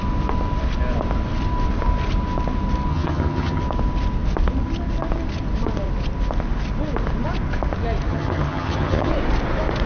Oberwallstraße, Berlin, Germany - night, walking
Sonopoetic paths Berlin